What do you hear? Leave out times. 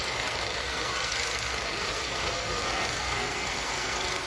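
A car engine idling steadily.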